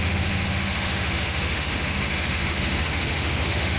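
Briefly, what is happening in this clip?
Band sawmill running steadily, a motor hum with the hiss of the blade cutting through a large log.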